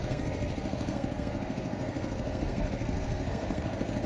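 An engine running steadily with a fast, even chug.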